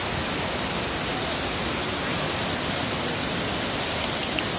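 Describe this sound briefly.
Steady rush of Anna Ruby Falls, the twin waterfalls of Curtis and York Creeks pouring over granite into the creek below.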